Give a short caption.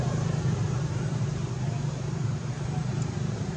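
Steady low rumble of road traffic and vehicle engines.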